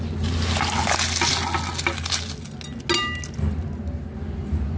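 Dry fried red chillies, coriander seeds, curry leaves and crystal salt rattle and scrape as they slide off a steel plate into a stone mortar. About three seconds in there is a single ringing metallic clink from the steel plate.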